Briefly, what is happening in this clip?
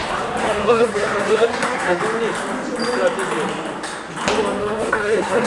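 Table tennis balls clicking off paddles and tables, irregular hits and bounces from the rally and from other tables in the hall, some with a short high ping. A hall full of voices chatters underneath.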